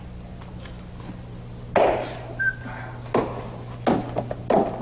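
A handful of sharp knocks and taps on hard surfaces, about five or six, starting about one and a half seconds in and coming at uneven intervals, with a short squeak between the first two.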